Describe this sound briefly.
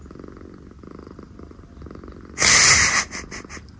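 Domestic cats purring close to the microphone, a steady low rumbling rhythm.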